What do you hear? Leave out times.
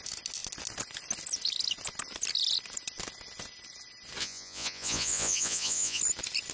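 Small plastic LEGO pieces clicking and rattling as they are picked from a loose pile and fitted together, in scattered clicks with several bursts of dense, scratchy clicking.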